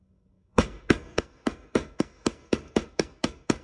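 Claw hammer with a wooden handle tapping a three-prong metal T-nut into pilot holes in a wooden block. About a dozen quick, even strikes, roughly four a second, starting about a second in.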